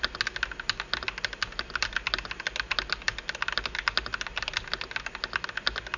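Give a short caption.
Mechanical keyboard being typed on steadily: an FL Esports MK870 with Krytox-lubed KTT Wine 55g linear switches, a steel plate, PBT Cherry-profile keycaps and polyfill in a plastic case, giving fast runs of keystroke clacks.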